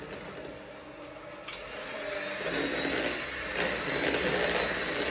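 Electric hand mixer running, its beaters churning a thick batter of walnuts, coconut and breadcrumbs in a plastic bowl; the sound grows louder about two seconds in and then holds steady.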